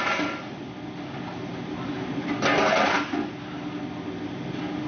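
Automated skid indexer cycling: a steady motor hum, broken by a short, loud burst of noise roughly every two and a half seconds as the machine steps the pallet along.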